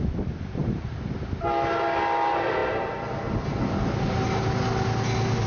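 Approaching train's air horn: a loud multi-note blast starts about a second in, then eases to a quieter held note. The rumble of the train builds beneath it.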